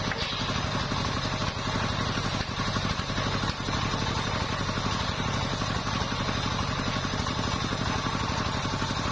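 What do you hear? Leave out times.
Homemade circular saw bench, its blade belt-driven by a stationary engine, ripping a sengon log lengthwise: the engine runs steadily under the continuous high whine and rasp of the blade cutting through the wood.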